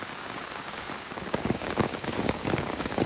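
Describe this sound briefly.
Steady rain falling.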